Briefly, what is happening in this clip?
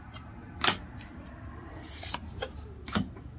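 Pokémon trading cards handled in a stack.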